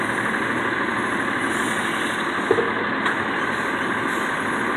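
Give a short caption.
Automated side-loader garbage truck running steadily while its arm grabs and lifts wheeled trash carts into the hopper.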